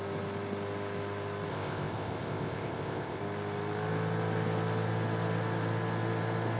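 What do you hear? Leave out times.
Outboard motor of a coaching launch running steadily.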